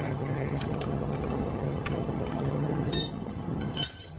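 Light clicks of a wrench working the clutch line fitting on a clutch slave cylinder, then two metallic clinks with a short ring, the louder one near the end, as the open-end wrench is set down on a concrete floor. A steady low hum runs underneath.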